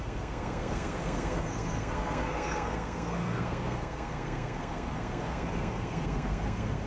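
Steady low rumble of city street traffic and the tram, heard from the upper deck of a Hong Kong double-decker tram, with a short pitched tone about two seconds in.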